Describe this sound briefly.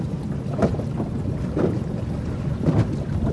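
Steady wind and water noise on choppy open sea, with scattered small splashes of waves.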